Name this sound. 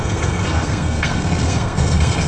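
water tap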